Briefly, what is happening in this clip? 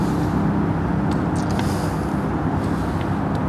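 Steady motor-traffic noise with a constant low engine drone that holds one pitch throughout.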